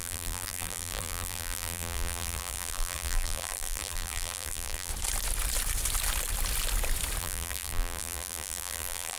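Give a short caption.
Dry clay chunks crumbled and squeezed by hand into a tub of water: a steady run of gritty crumbling and crackling.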